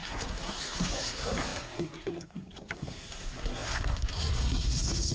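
Wind rumbling on the microphone and small waves lapping against a bass boat's hull, easing off in the middle and building again near the end, with a few faint light clicks.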